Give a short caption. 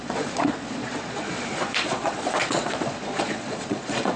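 A large snake-tail costume being handled.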